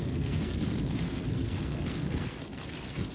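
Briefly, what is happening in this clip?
Heavy rain hitting a car's windshield and body while driving on a flooded highway, heard inside the car, over a steady low rumble of tyres on the wet road.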